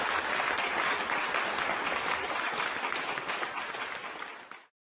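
Applause from a crowd clapping, slowly fading and stopping just before the end.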